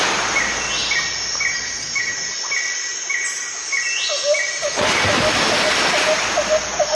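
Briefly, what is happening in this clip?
Birds calling in open country.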